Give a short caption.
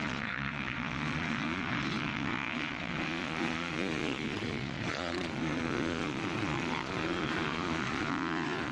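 A pack of motocross dirt bikes racing, many engines revving up and down over one another.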